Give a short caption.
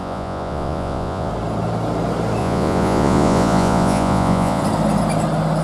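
Diesel engine of a stone-hauling dump truck pulling up a long steep climb.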